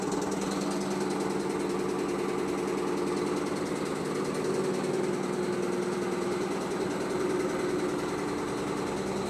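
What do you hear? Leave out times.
Electric mealworm sifting machine running steadily: a constant motor hum with a noisy mechanical clatter of the sieve and rollers over it.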